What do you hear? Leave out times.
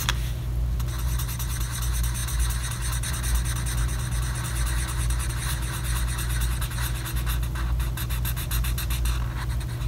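Black felt-tip marker scribbling on paper in quick, short strokes as it colours in a solid area.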